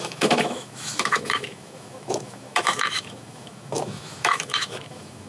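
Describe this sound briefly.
Irregular plastic clicks, knocks and rattles from handling a Casdon Washmatic toy washing machine as its door is opened and the machine is tipped forward.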